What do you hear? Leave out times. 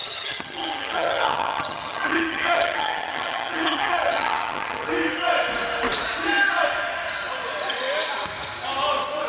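Basketball bouncing and knocking on a gymnasium's hardwood floor during a game, amid continuous shouting and chatter from players and spectators.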